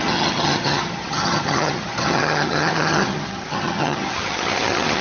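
Longtail boat engine on its long propeller shaft, running and revving up and down several times as the boat gets under way, over breaking surf. The engine note dies away about four seconds in, leaving the surf.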